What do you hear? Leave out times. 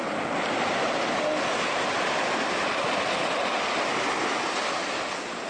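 Ocean surf washing on a beach.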